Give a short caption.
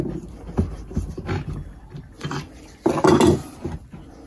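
Irregular metal clinks and knocks as a Dana 60 front axle shaft and pliers are handled on a wooden workbench, with pliers working at the U-joint cap.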